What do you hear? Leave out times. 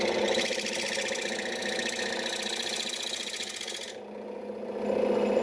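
Delta/Rockwell 40-440 scroll saw running with a needle file in place of the blade, the file reciprocating rapidly against a small metal part in a steady rasping chatter over the machine's hum.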